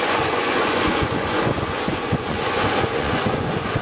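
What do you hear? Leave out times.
Search-and-rescue helicopter hovering close by, its rotor and turbine engines running loudly with a rapid, steady blade thudding and a thin high whine above the rotor noise.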